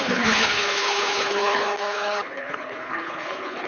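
Hill-climb sports-prototype race car engine at high revs, falling in pitch as it slows into a tight bend, then holding a steady high note through the corner. The note drops suddenly to a lower, quieter one about two and a half seconds in.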